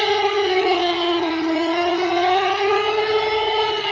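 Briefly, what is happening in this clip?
Air-raid siren wailing.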